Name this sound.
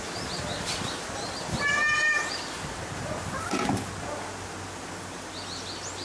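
cat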